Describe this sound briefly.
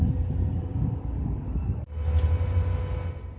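A Terex mobile crane's diesel engine running with a steady low rumble while it holds a steel beam on its hook.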